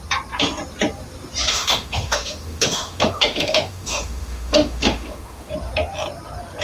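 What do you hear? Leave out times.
Needle-nose pliers clicking and scraping on the nuts, terminals and wires of a power amplifier's audio-transistor heatsink bracket as the transistors are unfastened: faint, irregular small metallic clicks.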